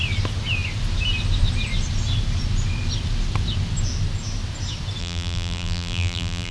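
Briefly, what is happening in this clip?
Several small birds chirping and calling, with short rising and falling notes and a few quick trills, over a steady low rumble.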